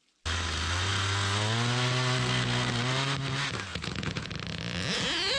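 Two-stroke chainsaw running hard, its pitch climbing slightly as it finishes the felling cut. About three seconds in, the engine note drops away and a run of sharp cracks and snaps follows as the tree breaks off its stump and goes down.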